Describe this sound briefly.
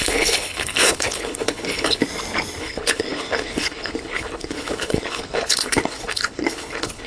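Close-miked biting and chewing of a panko-crusted fried chicken and bacon sandwich on a toasted bun.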